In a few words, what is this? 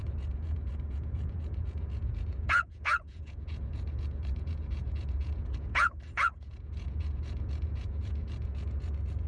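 dog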